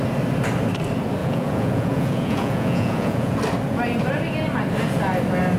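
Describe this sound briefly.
Steady low rumbling drone of a commercial restaurant kitchen, with faint voices in the background and a few light clicks and knocks of food being handled.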